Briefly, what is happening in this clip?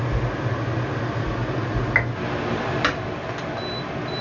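Steady mechanical hum, like a fan, with a few sharp knocks of a stone pestle against a stone mortar (cobek) as sambal is pressed over luffa pieces.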